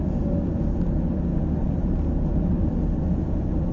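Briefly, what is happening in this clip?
Steady low engine and road rumble inside the cabin of a moving manual-transmission car.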